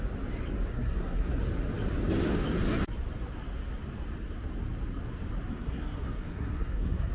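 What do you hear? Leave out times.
City traffic.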